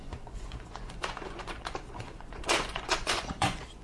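Irregular light clicks and knocks of a plastic-rimmed RC monster-truck wheel being pulled off its hex hub, with a few sharper clacks in the second half.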